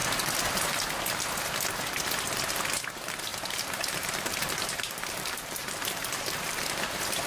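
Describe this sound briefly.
Steady rain: a dense hiss of many small drop impacts.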